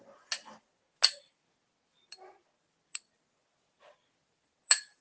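Metal spoon clinking against a small glass bowl as it stirs a dry ground-seed powder: five short, sharp clinks, the loudest about a second in and near the end.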